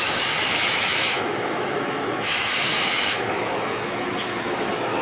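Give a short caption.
Oxy-acetylene cutting torch hissing steadily while it cuts into a steel truck frame rail.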